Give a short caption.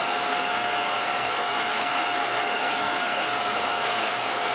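Motor and cooling fan of a 1949 Revere P-90 8mm projector running steadily, with its chain drive turning.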